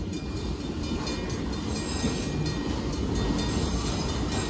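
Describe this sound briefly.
Freight train of enclosed autorack cars rolling past fast, its steel wheels rumbling on the rails.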